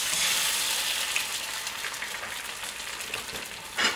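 Eggs frying in a hot cast-iron skillet: a steady sizzle, louder for about the first second as a second egg goes into the pan. A short sharp click near the end.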